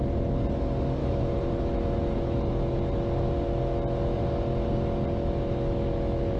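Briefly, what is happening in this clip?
Yamaha R1's inline-four engine through a Graves aftermarket exhaust, running under way at a steady pitch.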